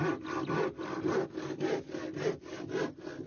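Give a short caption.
Handsaw cutting through a board with quick back-and-forth rasping strokes.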